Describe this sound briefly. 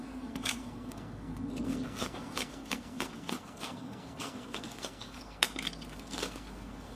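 Napa cabbage being split for kimchi: a knife crunching into the white base of the head and the head torn apart by hand, giving scattered crisp cracks and leaf rustles.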